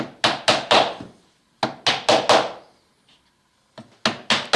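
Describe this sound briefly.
A small hammer taps tiny nails into the wooden cap strips of a plywood aircraft wing rib held in a wooden jig.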